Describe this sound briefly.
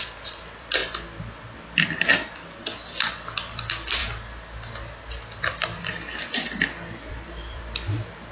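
Small clear plastic bag crinkling and crackling as it is handled and opened, in irregular bursts of sharp crackles and clicks.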